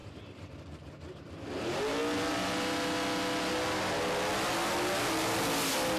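Two Super Stock drag cars, an Oldsmobile Cutlass and a 1956 Chevrolet, idling at the start line, then launching about one and a half seconds in: both engines rev up sharply in pitch and run at full throttle, loud and sustained, as the cars pull away down the strip.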